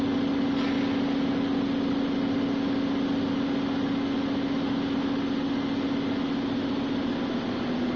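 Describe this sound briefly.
Circular vibrating screen running empty on a test run, its electric motor driving the exciter shaft through V-belts: a loud, steady mechanical hum with a strong low tone.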